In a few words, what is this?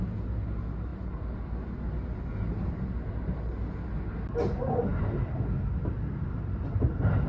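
train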